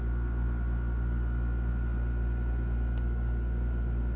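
Steady low electrical hum with a faint high whine above it, and two faint ticks, one just after the start and one about three seconds in.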